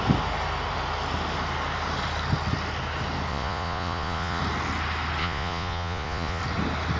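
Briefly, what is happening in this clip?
John Deere 7920 tractor's six-cylinder diesel engine running steadily under load as it pulls a disc cultivator through soil, with a few scattered clicks.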